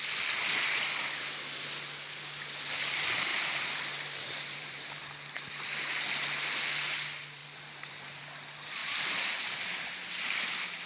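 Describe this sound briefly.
Small sea waves washing up on a sandy shore.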